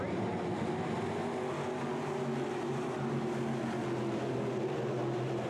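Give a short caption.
A pack of dirt-track sport modified race cars, V8 engines running together under racing throttle as the field circles the oval. The sound stays loud and steady, with engine pitches rising and falling as cars accelerate past and lift for the turns.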